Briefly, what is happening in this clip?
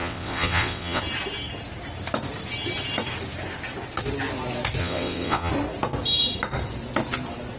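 Butcher's knife slicing goat meat on a wooden chopping block: a run of quick, irregular sharp clicks and taps as the blade cuts through the meat and strikes the block, over a steady low background noise.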